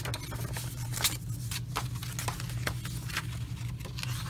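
Paper rustling and light crinkling in short, scattered strokes as folded paper inserts in a handmade junk journal are opened out and pages handled, over a steady low hum.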